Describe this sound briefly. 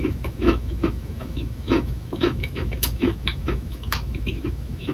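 A person chewing a crisp, plain round cookie, a María biscuit.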